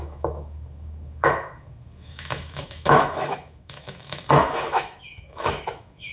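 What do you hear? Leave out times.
Chef's knife slicing fresh chillies on a wooden cutting board, the blade knocking the board in irregular runs of cuts with short pauses between.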